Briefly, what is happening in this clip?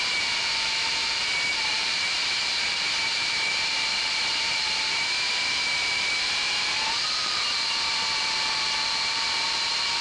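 Brushless motors and propellers of an FPV quadcopter whining steadily in flight, heard close up from a camera on board. The pitch wavers a little with the throttle.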